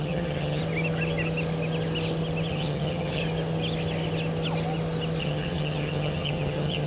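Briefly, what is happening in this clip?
Many birds chirping and chattering in rapid, overlapping short calls over a steady low electrical hum.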